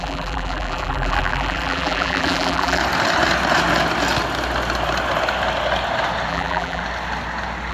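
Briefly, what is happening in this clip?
LGB 0-6-6-0 Mallet G-scale model locomotive and three coaches running along garden railway track: a steady rumble of the electric motor and wheels on the rails.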